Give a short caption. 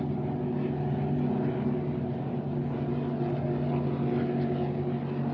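Powerboat engines running with a steady drone across the water.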